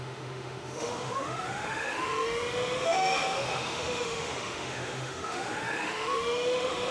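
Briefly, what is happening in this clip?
CNC lathe restarting its cycle on a bottom-bracket part.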